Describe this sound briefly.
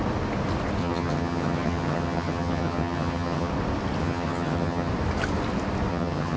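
Steady rushing noise of water pouring from the dam's spillway outlet into the river, with wind on the microphone.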